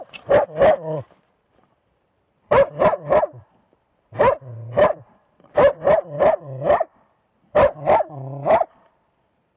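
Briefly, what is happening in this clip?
Young moose-hunting dog bay-barking at a moose cow and calf, holding them at bay for the hunter.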